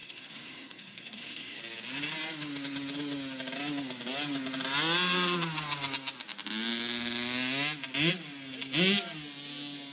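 Small dirt bike's engine revving up and down as it is ridden, its pitch rising and falling with the throttle. It grows loudest as the bike passes close about halfway through, drops in pitch, then revs in short bursts and fades as it rides away.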